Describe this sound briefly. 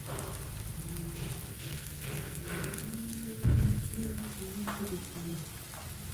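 Onion and tomato base sizzling in oil in a kadhai, with a spoon knocking and scraping against the pan as it is stirred.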